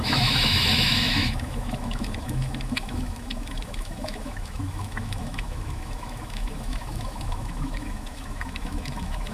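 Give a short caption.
Underwater sound of a scuba diver breathing: a steady low water rumble.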